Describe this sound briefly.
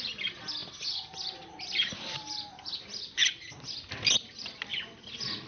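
Lovebirds chirping in a rapid, continuous stream of short, high-pitched calls.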